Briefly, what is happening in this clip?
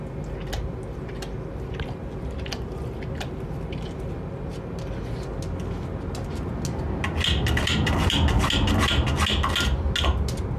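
Labrador licking and nosing at the ice frozen over its stainless steel water bowl.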